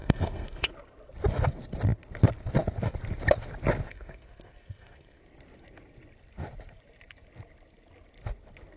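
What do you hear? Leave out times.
Underwater sound heard through a GoPro's waterproof housing.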